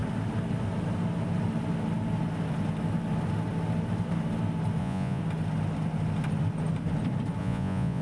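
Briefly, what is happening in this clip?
Safari jeep's engine running as the jeep drives along a narrow road, heard from inside the vehicle.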